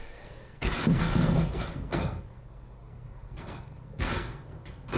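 Several clunks and knocks of heavy metal parts being handled and set down, the loudest and heaviest about half a second in.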